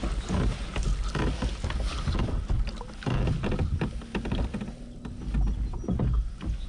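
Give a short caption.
A kayak being paddled: a double-bladed paddle dipping and splashing in the water, with irregular knocks of the paddle against the kayak's hull.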